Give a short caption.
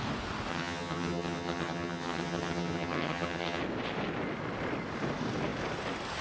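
Loud, steady wash of city street traffic noise, mixed with wind buffeting the microphone.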